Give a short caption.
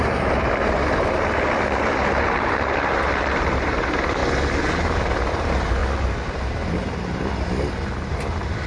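Helicopter flying past.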